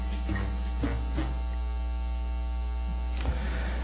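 Steady electrical mains hum on the recording: a constant low drone with evenly spaced overtones.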